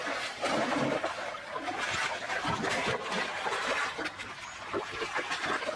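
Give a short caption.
Water splashing irregularly in a shallow stream as someone wades and scoops through it with a woven basket, over the steady rush of the flowing stream.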